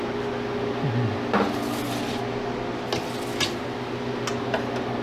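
Metal freeze-dryer trays of dried macaroni knocking and clinking a few times as they are handled and lifted off a kitchen scale, over a steady machine hum.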